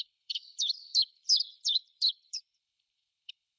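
A small bird singing: a run of about eight short, high notes, each sweeping sharply down in pitch, about three a second, ending near two and a half seconds in. A few faint short chips follow near the end.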